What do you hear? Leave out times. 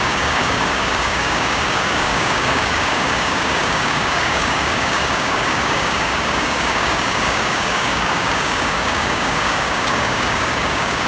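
A steady rain shower falling, an even hiss.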